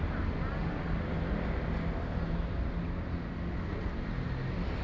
Puxin, Taoyuan - Intersection
in front of the Convenience store, traffic noise, Sony PCM D50+ Soundman OKM II
Yangmei City, Taoyuan County, Taiwan, 14 August 2013